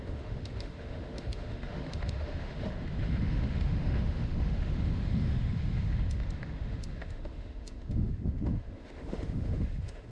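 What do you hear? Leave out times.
Wind rumbling on the microphone and the tyres of a loaded mountain bike rolling over gravel and dirt, with scattered sharp clicks and rattles from stones and the bike.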